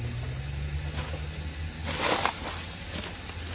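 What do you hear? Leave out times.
Plastic trash bags crinkling and rustling as they are handled.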